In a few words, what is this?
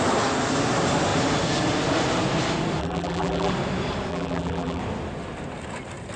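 train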